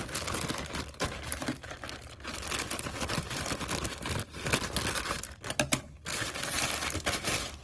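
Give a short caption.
Plastic courier mailer bag crinkling and crackling as it is handled and torn open.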